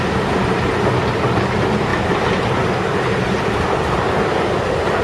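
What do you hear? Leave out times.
Steam-hauled passenger train's coaches rolling past on the rails.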